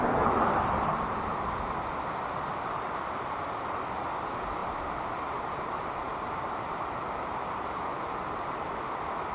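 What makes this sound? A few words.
creek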